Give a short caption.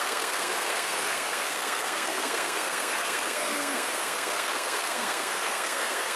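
Shallow, fast-flowing rocky stream rushing steadily over stones.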